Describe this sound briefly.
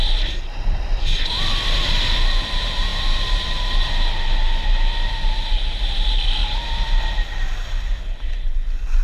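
Skis sliding and scraping on packed snow during a downhill run, with wind rushing over the camera microphone.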